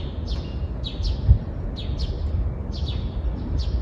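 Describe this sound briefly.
A bird calling over and over.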